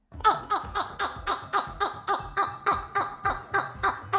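Two men laughing hard, a steady run of 'ha' bursts about four a second, each falling in pitch, starting about a third of a second in.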